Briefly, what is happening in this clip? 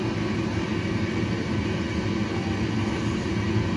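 Steady low rumble and hiss of a premature infant's CPAP breathing equipment and the bedside machines in a neonatal unit, running continuously.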